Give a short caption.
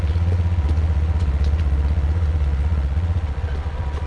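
ATV engine running as the quad rides along a forest trail, with a low, pulsing note.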